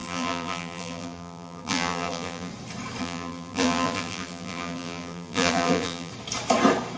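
Watery sizzling and bubbling from a large pot of mutton masala as chopped onions are added, in short stretches that change abruptly every couple of seconds.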